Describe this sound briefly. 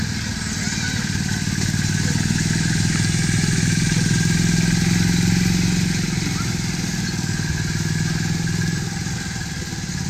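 Small engine of a utility cart running as it drives along the path ahead.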